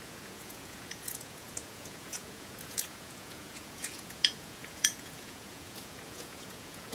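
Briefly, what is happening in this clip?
Clear slime being squeezed and pressed by hand.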